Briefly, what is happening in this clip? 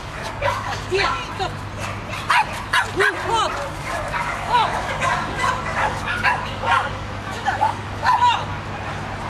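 Dogs barking with many short, high yips scattered throughout, over voices talking.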